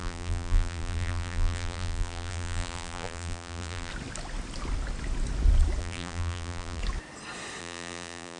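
Campfire burning, crackling with scattered sharp pops over a low rumble. About six and a half seconds in it cuts off to a quieter hiss, with a brief rustle near the end.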